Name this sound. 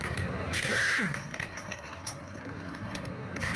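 impact wrench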